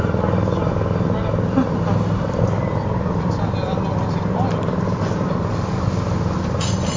Custom House Quay, Weymouth, UK - Removing train tracks alongside the harbour.
A recording of the removal of the train tracks in Weymouth which ran from the railway station to the ferry terminal alongside the harbour. The cross channel ferry to The Channel Islands and France was discontinued in 2015. The last scheduled trains stopped running in the 1980's.
Recorded with a Tascam DR-05X, edited in Audacity.
England, United Kingdom, 11 November 2020, 13:00